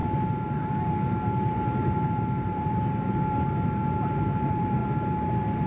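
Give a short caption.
Steady cabin noise of a Boeing 787 Dreamliner climbing after take-off: the engines' and airflow's rumble, with a steady high whine held over it.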